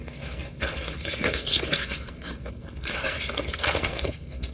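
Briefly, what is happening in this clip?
Paper pages of a picture book being handled and turned.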